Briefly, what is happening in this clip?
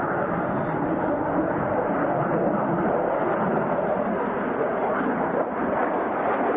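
Jet fighter's engines heard in flight as a steady, unbroken rushing noise while it manoeuvres overhead.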